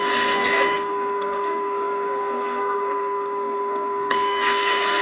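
Proxxon PD250/E mini lathe running with a steady whine while its tool turns a steel rebar shaft. A hissing cutting sound lasts about the first second, stops, and comes back about four seconds in.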